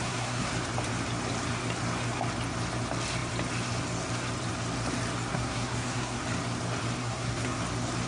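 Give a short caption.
Chicken and pineapple in a sweet soy sauce bubbling steadily at a simmer in a frying pan, over a steady low hum.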